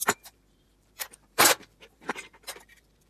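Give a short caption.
Irregular clicks, clinks and knocks of small metal table-lamp parts and hand tools being handled and set down on a wooden work table while a lamp is taken apart.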